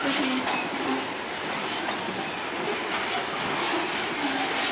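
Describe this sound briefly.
Covered hopper wagons of a freight train rolling past, their steel wheels clattering steadily over the rail joints with metallic wheel squeal.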